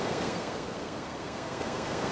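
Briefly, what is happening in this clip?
Open-sea waves and wind: a steady rushing wash of water that swells and ebbs.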